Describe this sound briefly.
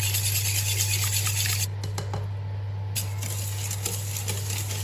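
Wire whisk stirring and scraping batter in a glass mixing bowl, with a few light clicks, over a steady low hum.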